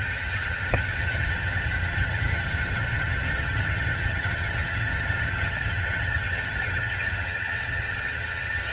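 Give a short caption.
Steady low hum with a fainter, steady higher whine above it: the running noise of the fish tank's water circulation equipment, heard through an underwater camera housing.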